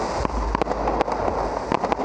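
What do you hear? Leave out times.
Fireworks display at close range: shells launching and bursting overhead in rapid succession, a dense, unbroken crackle packed with many sharp bangs.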